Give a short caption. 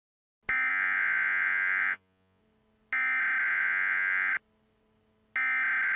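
Emergency Alert System tones.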